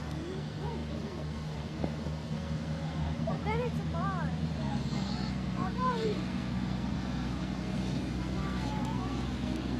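A steady low engine hum, which shifts in pitch about halfway through, with distant voices calling out now and then.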